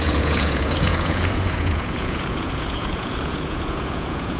Soundscapes > Urban
car sound 6
Car, tires, passing, studded